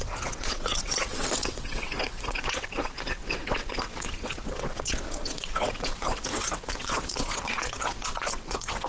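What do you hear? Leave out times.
Close-miked eating: a person biting and chewing spicy braised food, with wet, crunchy mouth sounds and many small clicks, on and off throughout.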